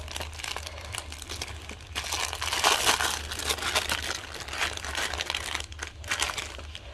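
Thin plastic gift baggie crinkling and rustling as hands untie and open it, loudest about two and a half seconds in.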